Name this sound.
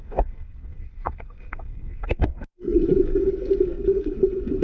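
underwater ambience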